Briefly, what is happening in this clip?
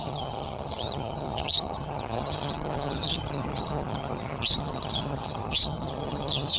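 Bald eaglets peeping in the nest.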